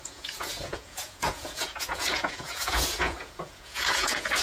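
Printed paper sheets rustling as they are handled and leafed through: soft, scattered crinkles, busiest near the end.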